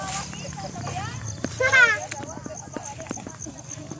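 Children's voices and shouts, with one loud, high-pitched shout about two seconds in, over the low steady running of a Sakai SW500 tandem road roller's engine.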